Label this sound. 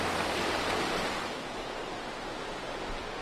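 sea surf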